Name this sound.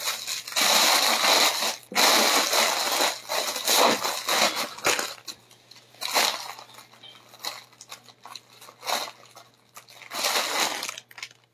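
plastic bag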